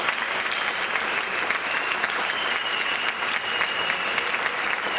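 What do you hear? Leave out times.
Concert audience applauding steadily, many hands clapping at once in a hall.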